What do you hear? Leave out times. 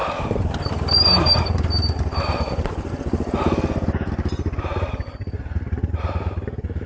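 A small motorcycle carrying two riders passes close on a dirt road.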